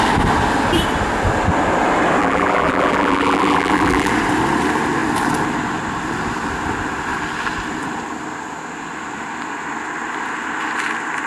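Cars passing on a paved road, with tyre and engine noise swelling and fading, loudest about three seconds in, then dying down to a quieter steady road noise.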